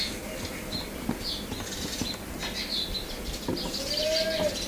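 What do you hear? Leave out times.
Birds chirping in short, high calls, with a few soft, lower calls that rise and fall. A few light clicks are scattered among them.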